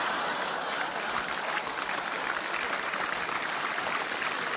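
Large theatre audience applauding, a steady dense clapping.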